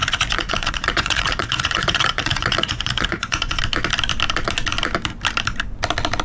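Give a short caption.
Continuous fast typing on a Satisfaction75 R2 mechanical keyboard with a full brass plate and lubed Boba U4T tactile switches under GMK keycaps: a dense, even run of keystrokes.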